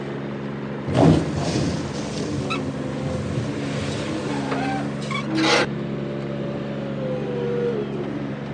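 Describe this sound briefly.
Wheel loader's diesel engine running steadily under a bucket dump, with whines that rise and fall as the bucket is worked and several loud clunks.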